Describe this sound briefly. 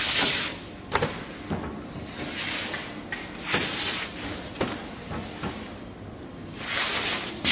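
Plywood sheets sliding over and dropping onto a stack of sheets.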